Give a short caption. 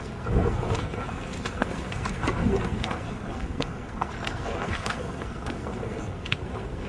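Wading steps splashing and sloshing through shallow floodwater, in irregular small splashes.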